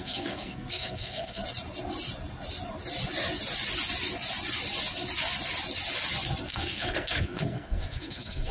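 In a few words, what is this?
rubbing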